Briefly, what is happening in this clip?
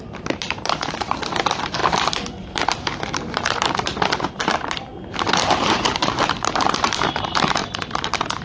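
Bingo Tedhe Medhe plastic snack packets crinkling as they are handled, squeezed and turned over in the hands: irregular stretches of crackle with short pauses.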